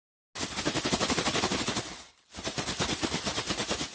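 Plastic bag being handled and crinkled, with a loud, dense run of rapid crackles that stops briefly about halfway through and then resumes.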